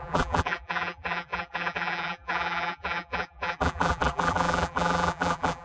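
Airsoft gun firing a rapid string of short bursts for about five seconds, then stopping.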